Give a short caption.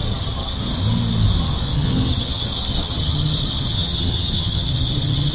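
Insect chorus outdoors.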